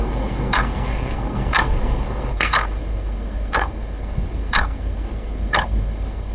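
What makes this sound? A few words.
clock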